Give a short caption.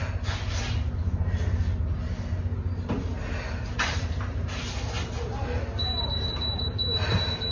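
A woman's hard breathing.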